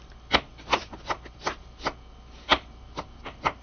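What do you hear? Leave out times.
Kitchen knife cutting carrot into thin strips on a cutting board.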